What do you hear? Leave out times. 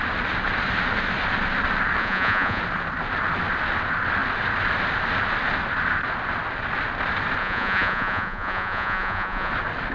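Steady rush of wind over a bike-mounted action camera's microphone, mixed with bicycle tyre noise on asphalt, during a fast downhill ride.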